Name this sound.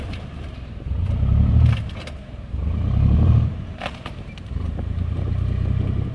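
tank engine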